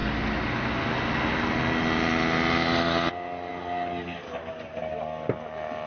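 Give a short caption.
A car engine running and rising steadily in pitch as it accelerates.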